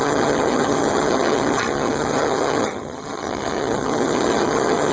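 Steady machine-like background hum, with a few faint light clicks as small metal retract parts are handled and the side plate is fitted.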